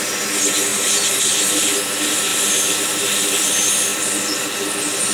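Soldering iron working solder and flux at a fluxed chip's centre pad on a logic board, giving a faint hissing sizzle over a steady hiss and low hum.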